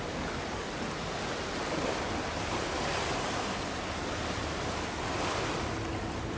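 Steady rushing wind and water noise across a harbour river, with wind buffeting the microphone. A faint steady tone comes in near the end.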